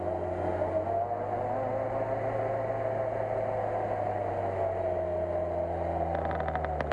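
Lada Niva engine held at high revs as its wheels spin in deep mud, the pitch wavering slightly as the tyres slip. A quick run of clicks near the end.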